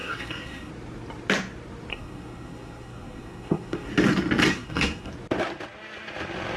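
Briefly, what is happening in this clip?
Kitchen clatter: a run of small clicks and knocks as frozen strawberries drop into a glass mason-jar blender jar.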